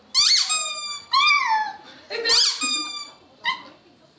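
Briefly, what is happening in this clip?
A puppy howling along to a squeaky rubber toy being squeezed: a run of about five high, squeaky cries with short pauses between them, most sliding down in pitch.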